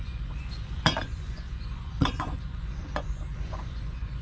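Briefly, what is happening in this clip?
Hammer tapping a metal driver to drive a new sealed ball bearing into the hub of a Suzuki V-Strom 1000 rear wheel, seating it. Irregular sharp metallic clinks, around twenty, a few louder ones ringing briefly.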